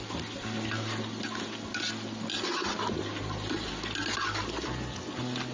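A stainless-steel perforated ladle stirring vegetables and biryani masala in an aluminium pot, scraping against the metal in irregular strokes, with the vegetables sizzling in the pot.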